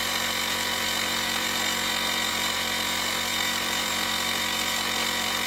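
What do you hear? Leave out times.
The small electric air compressor built into a UIBI portable jump starter, running steadily as it inflates a car tire through its hose and chuck toward 39 PSI.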